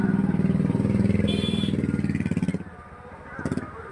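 A motorcycle engine running loud and close, then fading away about three seconds in. A brief high tone sounds over it midway.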